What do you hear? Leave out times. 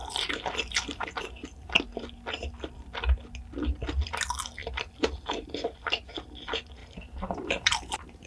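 Close-miked chewing of sauce-coated fried chicken: wet mouth sounds with many small, sharp crunching clicks.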